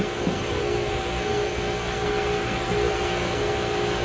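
Steady machinery drone, an even hiss with a constant multi-tone hum running under it.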